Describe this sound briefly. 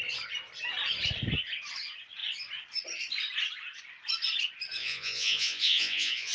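Male budgerigars chattering and warbling continuously in quick, high, twittering phrases.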